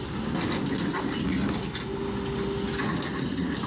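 Cat 320D tracked excavator running under load as its bucket digs into hard, rocky soil, with stones knocking and cracking against the bucket. A steady whine sets in about halfway through.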